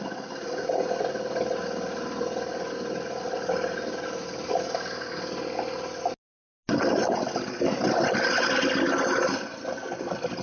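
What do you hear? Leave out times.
Small outboard-powered fishing boat under way: water rushing and splashing against the hull over a steady outboard motor.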